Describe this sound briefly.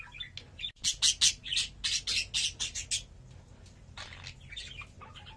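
Budgerigars chirping and warbling in short twittering calls.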